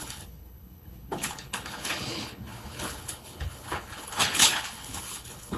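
Paper pages of a notepad rustling as they are flipped and handled, in a run of crinkles that starts about a second in and is loudest just past the middle.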